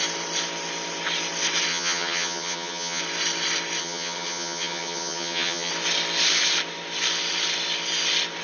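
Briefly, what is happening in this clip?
Electric pressure washer running with a steady motor hum while its 0-degree jet sprays onto a deer hide on a wooden board, a constant hiss of water.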